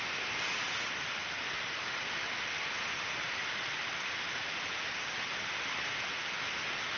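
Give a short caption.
A steady, even hiss with nothing else over it.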